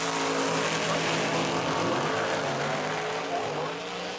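Drag-race car and pickup truck running at full throttle down the drag strip, their engines at high revs. The engine note dips and climbs again, as at a gear shift, about two seconds in and again near the end, and it grows slightly fainter as they pull away.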